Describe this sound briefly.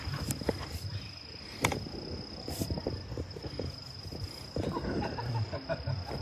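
Insect trilling on one steady high note, faint.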